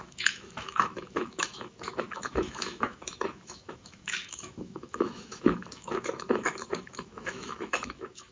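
Chalk coated in clay paste being bitten and chewed, with repeated crisp crunches and crackles that die away shortly before the end.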